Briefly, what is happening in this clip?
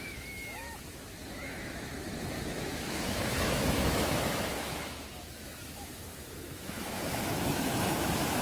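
Small surf waves washing up over sand in the shallows and draining back.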